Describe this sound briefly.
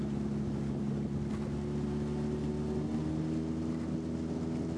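Motorboat engine running steadily at cruising pace.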